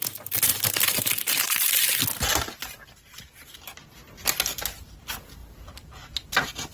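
Clear plastic wrapping being torn and peeled off a memo pad set, crinkling for about two seconds. A few light paper taps and rustles follow as the unwrapped pads are handled.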